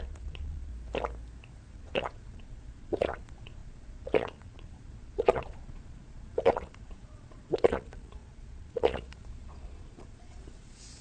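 A person gulping makgeolli from a metal cup in one long drink: about nine swallows, roughly one a second, stopping about nine and a half seconds in.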